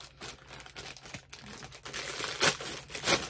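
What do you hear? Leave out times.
Clear plastic wrapper crinkling and rustling as a pouch is pulled out of it.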